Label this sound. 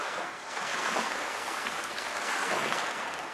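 ocean waves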